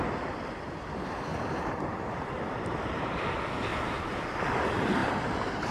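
Ocean surf breaking and washing up the beach, with wind on the microphone. The wash eases half a second in and swells again about three and a half seconds in.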